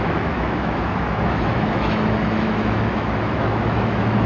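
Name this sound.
engine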